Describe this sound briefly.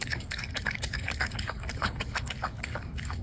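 Virginia opossum chewing its food.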